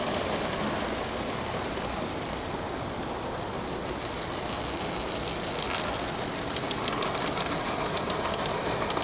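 G-scale model train running past on the layout's track, rolling steadily. In the second half its wheels set up a run of quick clicks that grow a little louder as the locomotive draws near.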